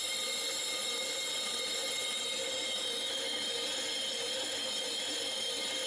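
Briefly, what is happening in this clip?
Lathe running with a flywheel turning on its arbor: a steady mechanical whine made of several high tones that holds level throughout.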